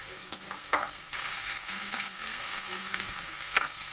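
Chopped onions sizzling in hot oil in a stainless steel kadai as they fry toward golden brown, stirred with a perforated metal ladle that clicks and scrapes against the pan a few times. The sizzle grows louder a little over a second in.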